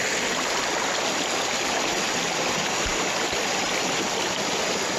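Steady rushing of a stream's flowing water, with a couple of soft low bumps a little after three seconds in.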